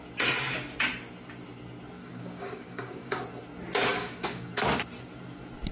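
A cat batting at a toilet paper roll on a tiled ledge: about seven short scuffs and knocks at irregular intervals, over a faint steady low hum.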